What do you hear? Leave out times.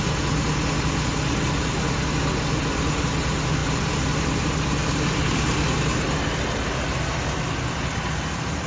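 Car engine idling, a steady low hum, with a thin steady high tone above it.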